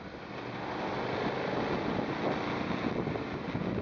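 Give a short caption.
KTM 990 SMT motorcycle's V-twin engine running at speed, mixed with wind buffeting the microphone.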